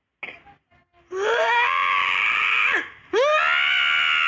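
A tortoiseshell cat yowling loudly: two long, drawn-out cries, each sweeping up in pitch at the start and then holding, with a third beginning at the very end.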